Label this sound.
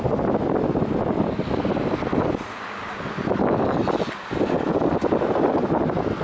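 wind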